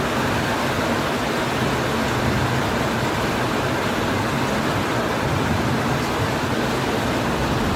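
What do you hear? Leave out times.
Heavy rain falling steadily on a corrugated metal roof and broad banana leaves, an even, unbroken hiss.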